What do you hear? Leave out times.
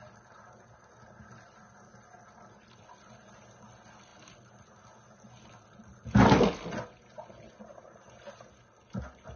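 Tap water running steadily into a plastic bucket while clothes are rubbed and squeezed in soapy water by hand.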